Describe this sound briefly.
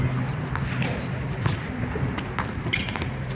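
Basketball bouncing on a hard outdoor court as a player dribbles, a series of sharp thuds at uneven intervals, over a steady low hum.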